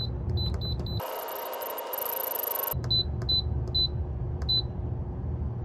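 Instant Pot Duo Plus control panel beeping once for each button press as the pressure-cook time is stepped down to 15 minutes: short high beeps in quick succession, broken by about two seconds of hiss in the middle.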